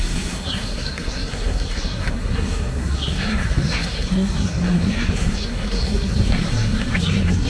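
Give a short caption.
A cat eating wet food close up, chewing and lapping with many small, quick wet clicks, over a steady low rumble.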